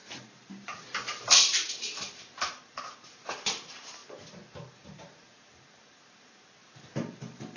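A kitten's claws and paws scrabbling and skittering on the hard enamel of an empty bathtub: a run of quick scratches and taps, loudest about one and a half seconds in, then a pause and another flurry near the end.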